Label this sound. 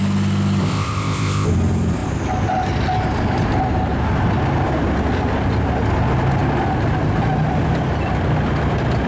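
tank engine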